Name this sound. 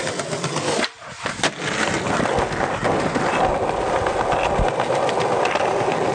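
skateboard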